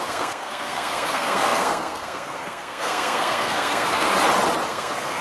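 Sea surf: waves washing in, a steady rushing that swells and eases every couple of seconds.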